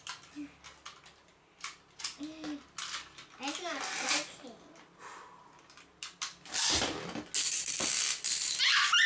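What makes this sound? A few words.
spinning top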